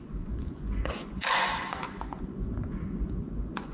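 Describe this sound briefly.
Screwdriver work on a Solex Kadron carburetor's diaphragm cover: faint ticks and scrapes, broken by a few sharp metallic clinks.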